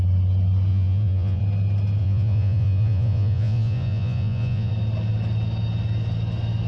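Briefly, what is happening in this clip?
Transit bus's Cummins C8.3G natural-gas engine and Voith automatic transmission running, a 2005 Orion VII CNG: a steady low drone with a thin high whine that climbs slightly.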